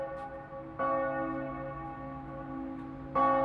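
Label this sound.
church bell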